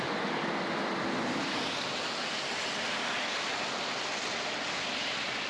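Hurricane-force wind blowing as a loud, steady rush of noise.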